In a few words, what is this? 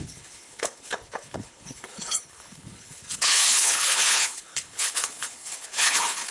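hand tools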